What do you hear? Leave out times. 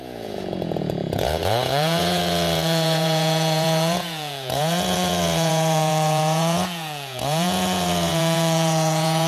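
Husqvarna 281 XP two-stroke chainsaw ripping a timber lengthwise along the grain.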